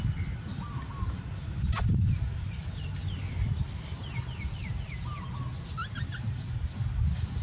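Small birds chirping in the background over a low rumble, with one sharp knock about two seconds in.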